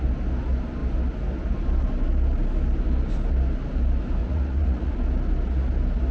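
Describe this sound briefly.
Cabin noise of an air-conditioned double-decker electric tram: a steady low rumble.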